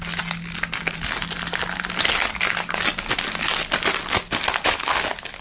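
Clear plastic shrink-wrap film crinkling as it is peeled and pulled off a CD jewel case, with many quick, irregular crackles.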